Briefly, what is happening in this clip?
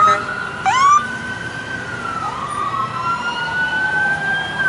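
Several emergency-vehicle sirens sound together, slow wails overlapping with fast yelping bursts.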